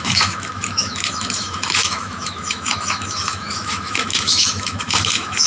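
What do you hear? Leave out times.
Scissors snipping through a parcel of cardboard and packing tape, with the tape and plastic wrapping crinkling and tearing as it is pulled open by hand.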